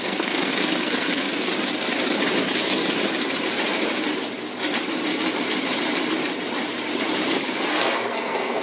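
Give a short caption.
Lathe spinning a rigid pink foam block while a medium gouge cuts it into a cylinder: a loud, steady scraping of the tool shaving the foam over the lathe motor's hum.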